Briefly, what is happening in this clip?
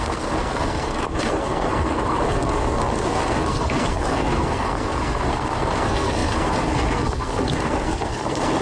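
Fat bike's 4.8-inch-wide tyres rolling over rocky desert singletrack, with steady wind rush over the microphone and scattered clicks and rattles of gravel and the bike.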